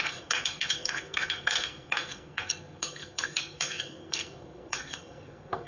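A metal spoon clinking and tapping against a glass bowl in a quick, irregular run of sharp taps as ginger-garlic paste is spooned into the spiced yogurt.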